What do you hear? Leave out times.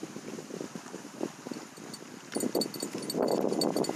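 Wind buffeting the microphone, with scattered rustles and small clicks as a catfish is handled in a landing net.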